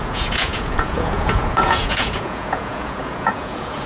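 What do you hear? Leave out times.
Cloth rag rubbing and scrubbing a metal mountain-bike frame and fork, with several short scratchy rustles and a few light clinks of the parts against the plastic drop-sheet.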